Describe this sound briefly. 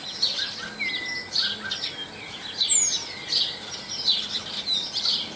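Small garden songbirds faintly twittering and chirping: a busy, continuous run of short high notes and quick gliding calls.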